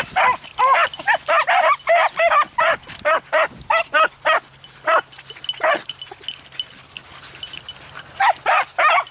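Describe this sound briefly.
A pack of beagles baying as they run a scent track.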